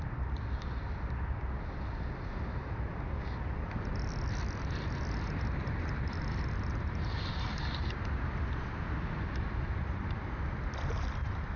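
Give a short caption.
Steady wind rumble buffeting the microphone while a spinning reel is cranked against a hooked bass.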